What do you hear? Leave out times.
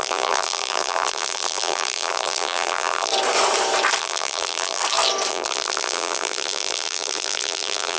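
Metal clinks and clatter of hand tools and steel parts: bolts, a wrench and a steel plate on a steel wheel rim.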